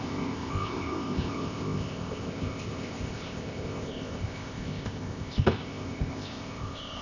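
Outdoor ambience: a steady low rumble of distant noise, with a few faint bird chirps near the end and a single knock about five and a half seconds in.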